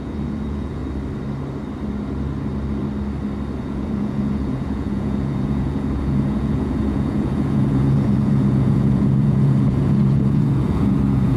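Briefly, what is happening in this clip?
Diesel train engine running.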